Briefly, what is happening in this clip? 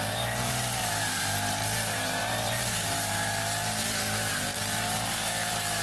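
Petrol brush cutter running at high speed, its engine pitch rising and falling slightly as the trimmer head cuts through tall grass and weeds.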